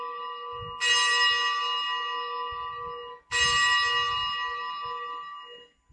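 Altar bell rung at the elevation of the consecrated host: a bell already ringing from a strike is struck again about a second in and again about three and a half seconds in. Each strike rings out and fades, and the ringing dies away about five and a half seconds in.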